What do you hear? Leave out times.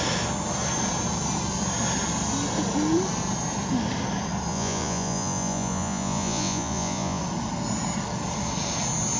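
Motors and propellers of two radio-controlled paramotor models flying overhead, a steady high whine that wavers slightly in pitch as they pass.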